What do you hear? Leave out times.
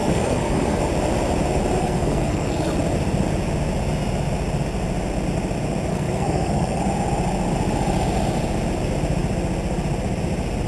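Rental go-kart motor running hard from the driver's seat, its note rising and falling as the kart goes through corners.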